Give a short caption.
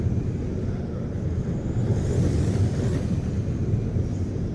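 A pack of Slash-class RC racing trucks lapping an indoor oval.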